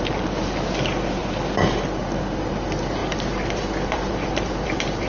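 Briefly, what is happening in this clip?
Silicone spatula stirring cream into a tomato sauce in a stone-coated wok: light clicks and taps against the pan.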